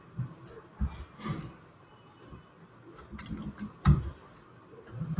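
Computer keyboard typing: irregular keystrokes with pauses between them, a few presses louder than the rest.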